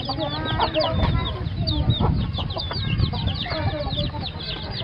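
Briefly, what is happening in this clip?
A brood of chicks peeping constantly, many short high chirps that fall in pitch, overlapping one another as they feed. Lower clucking calls from the mother hen come in now and then.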